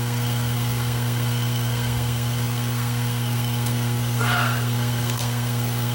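Steady low electrical mains hum, with a brief soft noise and then a faint sharp click about five seconds in, as snap ring pliers work a snap ring down into its groove inside a gearbox housing.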